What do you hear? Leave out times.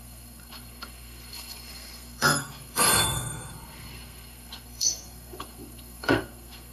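Four hammer blows on a steel punch held against a block of railroad iron, each a sharp metallic strike with a brief ring.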